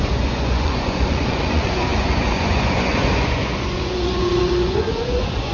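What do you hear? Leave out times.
A Hiroden electric streetcar on its track, with a steady rumble.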